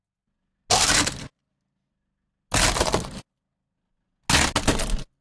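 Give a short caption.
A car tyre crushing brittle plastic objects, heard as about seven short cracking crunches, each cut off into dead silence.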